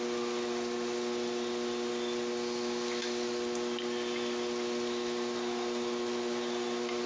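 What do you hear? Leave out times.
Electric potter's wheel motor humming steadily as the wheel turns, with a few faint clicks.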